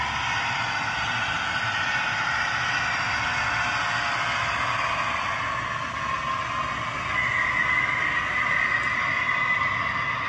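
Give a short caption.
Roco model Northlander TEE train's digital (DCC) sound decoder playing a diesel engine sound through its small onboard speaker as the train runs.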